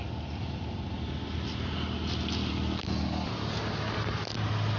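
A motor engine running steadily, a low hum whose pitch shifts a little about three seconds in, with two sharp clicks over it.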